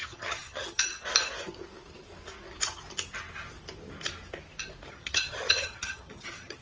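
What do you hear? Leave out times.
Mouth sounds of eating: chewing and sucking in soft, saucy food, with wooden chopsticks clicking against a ceramic bowl again and again.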